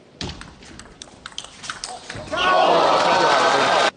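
Table tennis rally: a quick run of sharp clicks as the celluloid ball strikes bats and table, then a crowd cheering loudly about two and a half seconds in as the point is won, cut off abruptly.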